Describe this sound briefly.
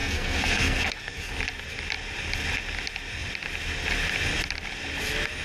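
Snowmobile riding along a trail: steady engine and track noise with frequent sharp clicks and rattles.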